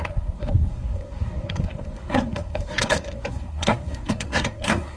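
Metal upper intake plenum of a VQ35DE V6 being set down and seated onto the plenum spacer: a string of light knocks and clicks as metal meets metal, the loudest near the end.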